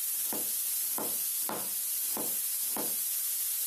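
Kitchen knife slicing a carrot into rounds on a plastic cutting board: five light knocks of the blade against the board, about one every 0.6 s, stopping about a second before the end.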